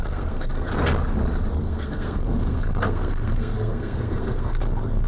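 Trolleybus driving along a street, heard from a cab-mounted camera: a loud, steady low rumble of the moving bus, with a couple of sharp knocks.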